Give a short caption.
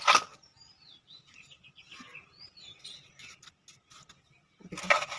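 Small steel trowel scraping and patting wet cement mortar over a newspaper-covered basket mould, as short scrapes and taps.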